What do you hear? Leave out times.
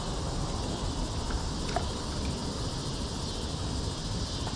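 Steady, high-pitched chorus of insects such as crickets, unbroken throughout, over a faint low rumble.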